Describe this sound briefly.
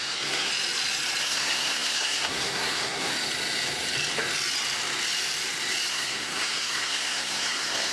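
Steel chain of a hand-operated chain block hoist rattling and clinking.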